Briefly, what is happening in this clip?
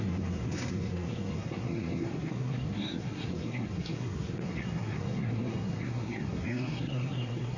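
Small birds chirping, many short high chirps scattered throughout over a steady low background hum.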